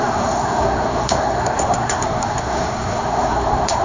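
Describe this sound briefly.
About six sharp metallic clicks, irregularly spaced, as the snowblower's chute deflector linkage is worked on during greasing, over a steady low hum.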